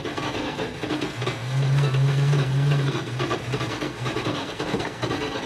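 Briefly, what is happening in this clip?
Dodge pickup's 318 V8 with a one-barrel carburetor being cranked and struggling to start.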